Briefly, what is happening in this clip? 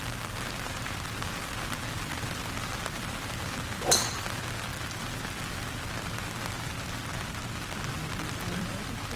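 Steady rain falling.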